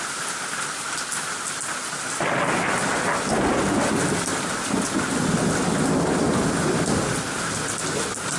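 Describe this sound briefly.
Heavy rain falls steadily on foliage.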